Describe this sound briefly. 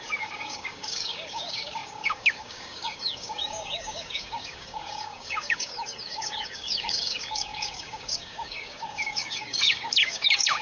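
Small wild birds chirping and calling over a steady pulsing drone.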